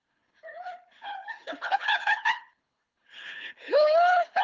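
A woman laughing in quick high-pitched bursts, then letting out two long, high held vocal notes near the end.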